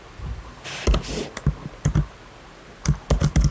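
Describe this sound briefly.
Computer keyboard typing, faint.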